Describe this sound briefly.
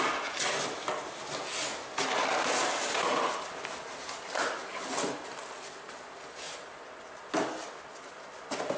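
A puppy nosing and pushing at a cardboard box to get treats out of it: the box rustles and scrapes across the floor in irregular bursts, with sharp knocks now and then as it bumps down.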